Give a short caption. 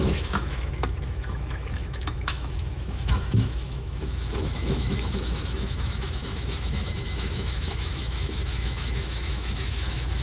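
Gloved hand scrubbing an epoxy-resin-coated tumbler with abrasive matte paste: a steady wet rubbing noise as the glossy resin is sanded down to a matte finish.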